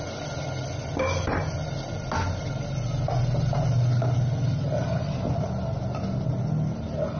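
A spatula stirring kidney beans into sizzling masala in a pressure cooker, with a soft frying sizzle underneath and several sharp knocks of the spatula against the pot during the first half.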